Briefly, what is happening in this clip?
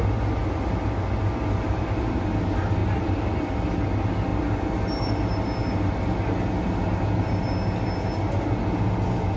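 MTR M-Train electric multiple unit running into the platform and slowing to a stop, a steady low rumble with a faint whine.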